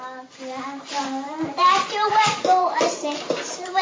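A young child singing and babbling in a high voice, with a wavering tune and no clear words.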